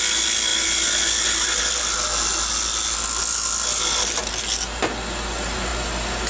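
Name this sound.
wood lathe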